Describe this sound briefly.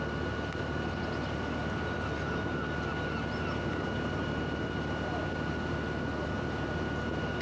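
Steady low drone of a ferry's machinery heard on deck.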